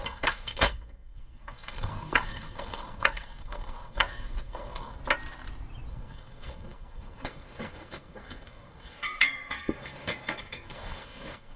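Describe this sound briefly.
Repeated metal clinks and clanks from a floor jack being pumped to lift the truck and a steel jack stand being set under it, with short ringing metallic notes among the knocks.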